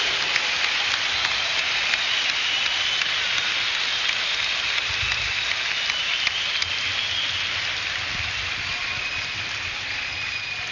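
Concert crowd on an audience tape applauding, with shrill whistles above the clapping, gradually dying down.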